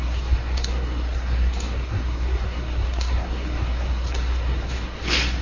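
Computer mouse clicking: about nine faint, sharp clicks scattered irregularly, over a steady low electrical hum.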